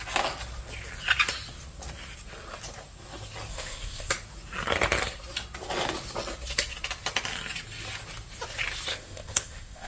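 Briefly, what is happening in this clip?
Pages of a large hardback art book turned by hand one after another: paper rustling and swishing as each page lifts and falls, with soft taps as it settles and hands brush the paper flat.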